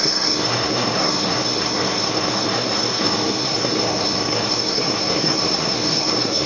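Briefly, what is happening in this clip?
Giant industrial gas engines running: a loud, steady mechanical din with a thin high whine over it and no break or change in pace.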